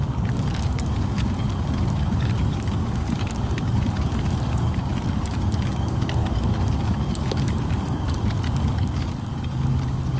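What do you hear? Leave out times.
Light rain falling on a tarp shelter, a steady hiss with scattered small ticks, mixed with a small wood fire burning in an earthen fire pit.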